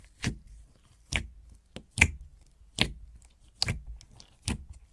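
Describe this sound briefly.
Thick white slime in a jar being pressed and poked with a fingertip.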